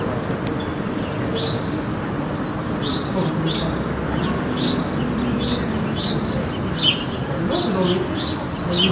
Gare de Waterloo, Pl. de la Gare, Waterloo, Belgique - Platform ambience at the station
Trains passing by, voice announcements.
Tech Note : Ambeo Smart Headset binaural → iPhone, listen with headphones.
Wallonie, België / Belgique / Belgien, 11 April 2022, 11:10